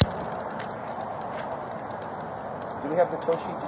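A loud burst of noise cuts off about a quarter second in. Then a body-worn camera microphone picks up a low steady hiss with faint high ticks, and a faint voice about three seconds in.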